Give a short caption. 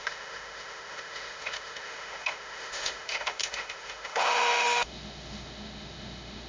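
Small bench metal lathe running with a faint steady whine, with clicks and knocks from the carriage and handwheels.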